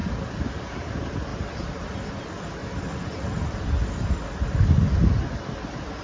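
Wind buffeting the microphone: a low, uneven rumble that swells into a strong gust about five seconds in.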